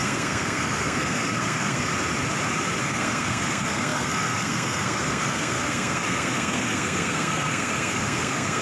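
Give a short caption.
Muddy floodwater pouring over a weir in a foaming torrent: a loud, steady rush of water.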